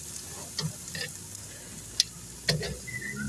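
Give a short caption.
Picanha and ribeye steaks sizzling on a grill grate over a live fire, with scattered sharp pops and clicks from the fire and the metal tongs.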